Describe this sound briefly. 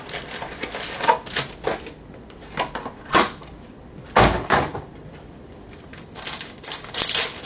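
Baseball cards being handled and sorted on a table: a string of sharp clicks, snaps and light rustles, irregular.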